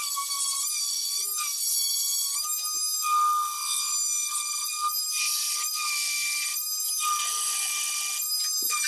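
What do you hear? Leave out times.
Red electric random orbital sander running on a wooden drawer box: a steady high-pitched motor whine that wavers slightly in pitch, with frequent short knocks as the pad moves over the wood and box edges.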